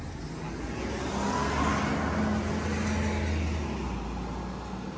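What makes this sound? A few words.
bus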